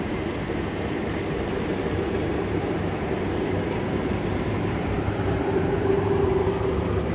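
Steady hum and rumble of supermarket indoor ambience, with a faint held tone that grows a little stronger about five and a half seconds in.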